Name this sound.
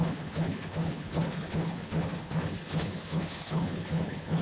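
punch press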